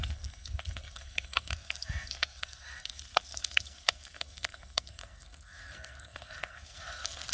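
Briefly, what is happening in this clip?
Quail frying in oil in an iron wok over a crackling wood fire.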